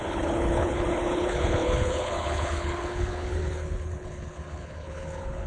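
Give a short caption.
SAB Goblin 500 Sport electric RC helicopter in flight: the whine of its rotors and motor slides down and back up in pitch again and again as it passes and turns, with a low rumble underneath.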